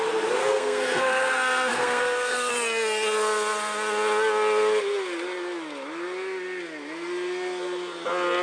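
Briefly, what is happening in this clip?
Race car engines at full throttle on a hillclimb. The first car's engine holds high revs.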